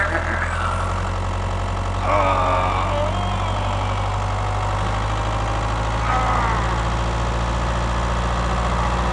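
Tractor engine running steadily with a low drone. Brief high-pitched vocal chirps come over it three times.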